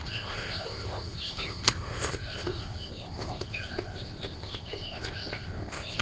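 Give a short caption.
Chickens clucking and peeping, many short high calls, over a steady high-pitched hum. Occasional sharp clicks and chewing come from eating with chopsticks from a bowl.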